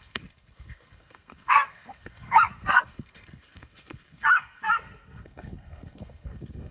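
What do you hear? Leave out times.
Ranch dogs barking as they work cattle.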